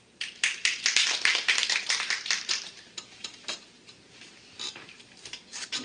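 A rapid run of sharp clicks and taps, dense for about two and a half seconds, then thinning to scattered single clicks.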